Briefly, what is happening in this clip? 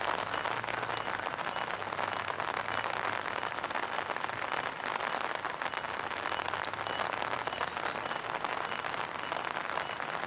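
Steady light rain pattering on ditch water and grass: a soft even hiss made of many tiny drop impacts.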